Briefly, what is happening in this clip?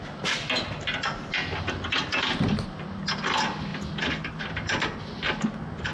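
Irregular small clicks and clatters of bolts and fastener hardware being handled while fitting a skid plate.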